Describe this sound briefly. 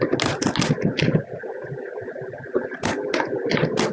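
Typing on a computer keyboard.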